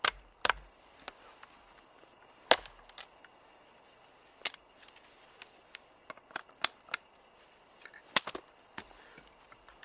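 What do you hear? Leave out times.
Fällkniven A1 fixed-blade knife chopping into a thin dead sapling.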